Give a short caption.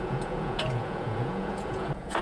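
Mushrooms sizzling in a frying pan as they are stirred with a wooden spoon.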